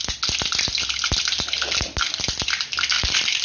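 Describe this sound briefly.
Mustard seeds spluttering in hot oil in an iron kadai.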